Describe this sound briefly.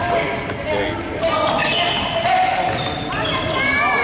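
Basketball game sounds: a ball bouncing on a hardwood court amid players' and spectators' shouts and calls.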